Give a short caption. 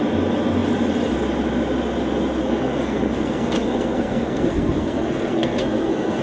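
Motor-driven multi-skewer rotisserie running steadily over a charcoal kettle grill, a constant mechanical whirr with a few faint clicks.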